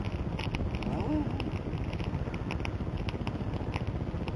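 Campfire of small dry sticks burning, with sharp crackles and pops two or three times a second over a steady low rushing noise.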